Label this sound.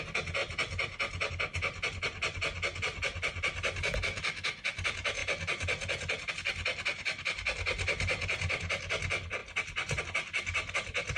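dog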